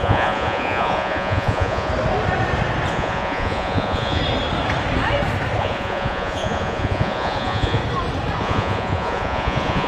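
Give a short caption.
Gym-hall din of many voices echoing in a large room, with volleyballs being hit and bouncing on the hardwood floor and brief high squeaks of athletic shoes on the court now and then.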